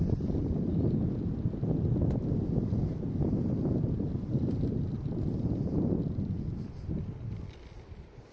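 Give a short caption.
Wind buffeting the microphone in loud, uneven gusts.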